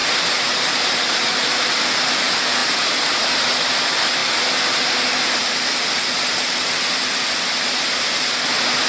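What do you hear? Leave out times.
Corn color sorter and grain-handling machinery running: a steady, dense rushing hiss as corn kernels stream through the machine.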